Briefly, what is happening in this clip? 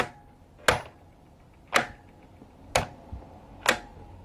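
Unicomp buckling-spring mechanical keyboard.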